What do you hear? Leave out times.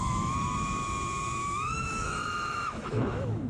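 FPV quadcopter's brushless motors and propellers whining, the pitch rising and falling with the throttle over a rush of air noise.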